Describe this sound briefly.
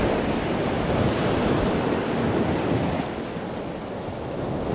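Ocean surf on a beach.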